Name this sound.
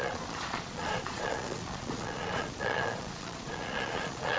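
breathing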